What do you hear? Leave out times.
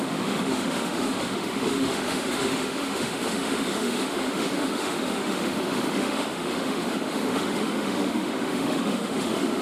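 Freight train approaching and passing.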